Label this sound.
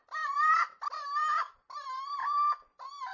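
rubber chicken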